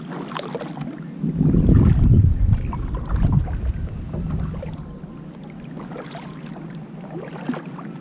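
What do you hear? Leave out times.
Kayak paddle dipping into calm water, with light splashes and drips from the blades at each stroke.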